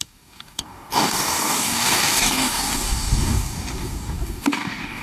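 A few clicks as a jet lighter is fired, then a steady hiss for about three seconds while the fuse burns, and near the end a single sharp bang as a small firecracker goes off in a plastic pipe.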